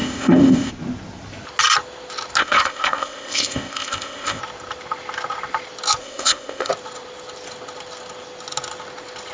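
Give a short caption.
Knocks and clicks of a CNC lathe's tool turret being handled and fitted back onto the cross slide.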